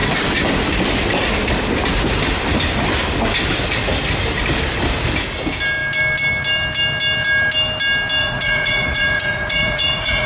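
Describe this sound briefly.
Valley Railroad #40, a 1920 ALCO 2-8-2 Mikado steam locomotive, going past with its train.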